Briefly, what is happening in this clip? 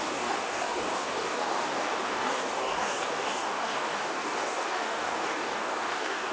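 Shallow river water running and rippling over stones in a steady rush, with a few short high chirps now and then.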